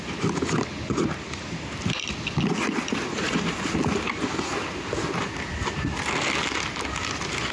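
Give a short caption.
Cardboard shipping box being opened: irregular scraping, tearing and crackling of cardboard and packing tape.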